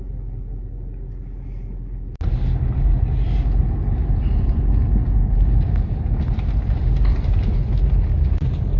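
A car driving, heard from inside the cabin: a steady low rumble of engine and tyres. About two and a half seconds in it drops out for an instant and comes back louder, with more road noise.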